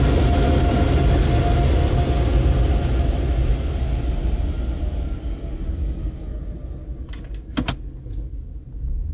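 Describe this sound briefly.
Car wash tunnel machinery heard from inside a car.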